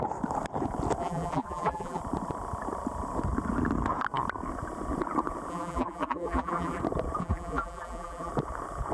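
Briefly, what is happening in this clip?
Underwater sound of a river heard through a submerged camera: a continuous low rumbling and gurgling of moving water, with frequent knocks and clicks as a gloved hand works among the rocks and grabs an old phone.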